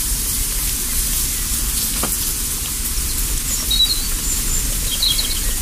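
Steady breeze in the open air, with a small bird giving two short bursts of high chirps about four and five seconds in, and a single click about two seconds in.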